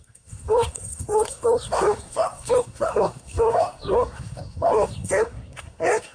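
A dog barking in a steady run of short barks, about two to three a second, starting about half a second in.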